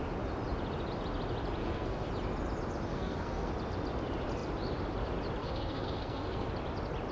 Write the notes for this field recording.
forest clearing submerged in the sound of strong wind whirring in the trees. withered leaves being blown around by the stronger gusts. some unsettling creaks nearby, thought it's a wild boar for a second. Morasko Meteorite Nature Reserve project